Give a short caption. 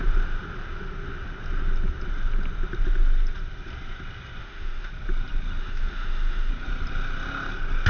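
G-max 150 motorcycle engine running while riding, with wind rush on the microphone and a low road rumble.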